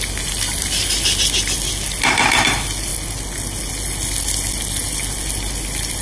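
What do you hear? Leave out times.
Sesame-crusted bonito searing in hot sesame oil in a steel frying pan over high heat: a steady sizzle, with a few brief clinks and scrapes of a metal spoon against the pan.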